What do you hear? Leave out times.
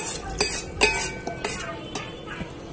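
Metal spoon stirring in a metal cooking pot of wet masala and meat, scraping and knocking against the pot's sides with short ringing clinks.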